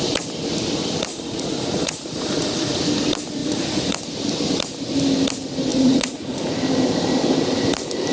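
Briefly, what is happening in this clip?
Ruger 10/22 rimfire rifle with a Shaw stainless fluted barrel firing .22 LR rounds in quick succession.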